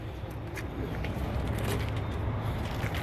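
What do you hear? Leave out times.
Steady low rumble of an idling vehicle engine, with a few faint clicks.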